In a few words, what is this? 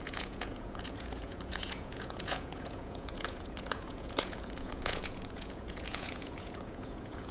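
snack wrapper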